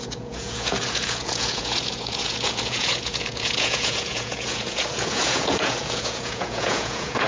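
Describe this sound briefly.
Tissue paper and its packaging crinkling and rustling as they are handled and opened.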